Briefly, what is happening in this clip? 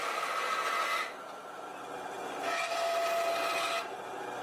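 Bridgewood 9-inch bench band saw switched on and running with a steady hum.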